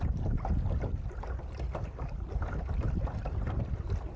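Water slapping and splashing irregularly against a Laser dinghy's hull as it sails, over a steady low rumble of wind on the microphone.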